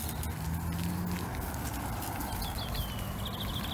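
Footsteps on a paved towpath, an uneven run of light taps, over steady outdoor background noise. A small bird calls in the second half, a short high note that falls and then trills.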